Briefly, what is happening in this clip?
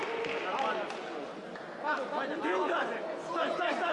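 Voices calling out and talking in a large hall.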